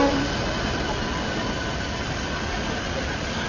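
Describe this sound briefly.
Busy railway platform ambience beside a standing passenger train: steady crowd and station noise.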